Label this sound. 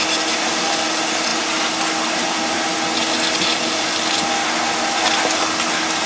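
marker pen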